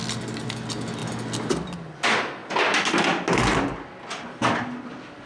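Office photocopier humming steadily, then a run of loud sliding and rustling noises from about one and a half seconds in.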